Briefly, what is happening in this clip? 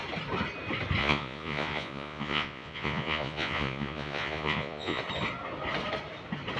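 Open-top freight wagons rolling past close by, their wheels clattering over the rails in an irregular stream of clanks and knocks.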